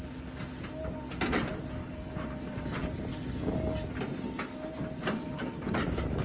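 Hydraulic excavator running, its diesel engine giving a steady low rumble, with frequent short clanks and a brief whine that recurs every second or so as the machine works.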